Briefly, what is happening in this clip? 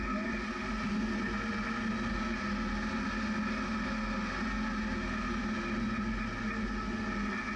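Jeep engine running at low revs while crawling slowly up a rocky dirt trail: a steady drone whose pitch drifts up and down a little with the throttle.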